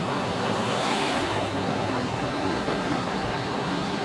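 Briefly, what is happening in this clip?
Steady outdoor background noise, an even hiss.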